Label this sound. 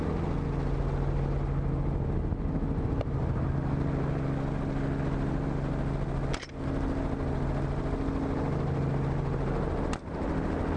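rifle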